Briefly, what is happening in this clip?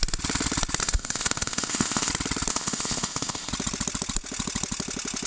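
Small Scammell stationary engine running, with a rapid, even firing beat.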